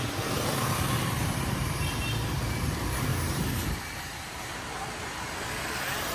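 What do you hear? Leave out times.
Motorbike street traffic.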